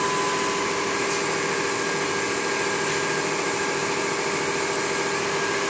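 Shrink-packaging machine for ladders running, a steady mechanical hum with constant tones over an even noise.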